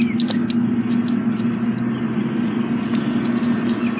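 A steady low hum at one constant pitch, with scattered light ticks and a brief high chirp near the start.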